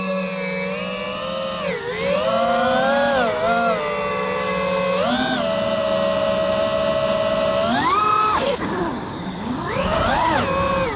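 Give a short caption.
DJI FPV quadcopter's brushless motors and propellers whining in flight, the pitch sliding up and down with the throttle.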